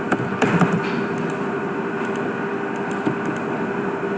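Three sharp clicks in the first second, and a faint one a little over three seconds in, from a computer keyboard and mouse working CAD software, over a steady low hum and hiss.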